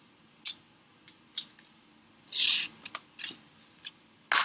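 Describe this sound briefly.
Scattered light clicks and taps of a small craft tool and a clear plastic window sheet being handled on a craft mat.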